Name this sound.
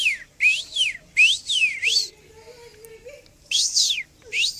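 parakeet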